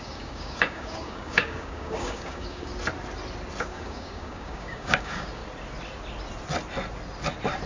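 Irregular sharp clicks and knocks, the loudest just under a second in, at about one and a half seconds and at about five seconds, coming more often near the end.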